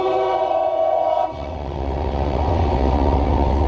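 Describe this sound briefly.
Loram rail grinder train's air horn sounding for a grade crossing: a long blast, a short one and another long blast, each a chord of several notes. After the horn the train rumbles past with its engines running, the grinding units not grinding.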